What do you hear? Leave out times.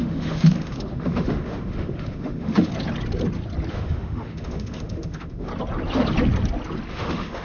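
Sea water slapping and splashing against the hull of a small boat drifting at sea, in uneven surges, with scattered knocks.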